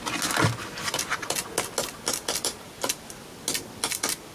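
Sheets of a pad of glossy foil craft paper being leafed through by hand: a faint run of short, crisp clicks and flicks at irregular spacing, a few a second.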